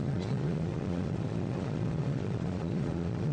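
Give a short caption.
Airliner cabin noise in flight.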